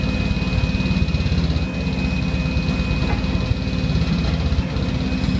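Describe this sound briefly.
Excavator-mounted hydraulic vibro ripper vibrating against rock: a loud, steady, rapid hammering hum over the excavator's engine.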